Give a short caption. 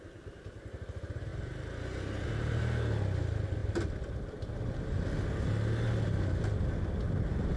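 Motorcycle engine running as the bike is ridden.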